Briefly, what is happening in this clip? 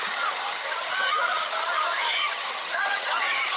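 Scattered distant shouts and calls of players on a football pitch, short and high-pitched, over a steady background hiss.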